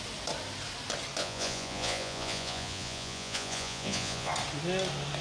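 Chicken karahi sizzling in a metal karahi wok as a long metal spatula stirs it, with sharp scrapes and clinks of metal on the pan every second or so.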